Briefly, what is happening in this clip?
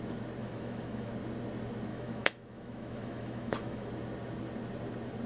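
TIG welder humming steadily while speed tacks are struck along a butt joint in thin steel sheet.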